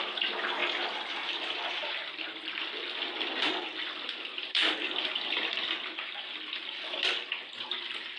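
Tap water running steadily over a frozen pack of minced beef to loosen it. Three sharp knocks come through, the loudest about halfway through.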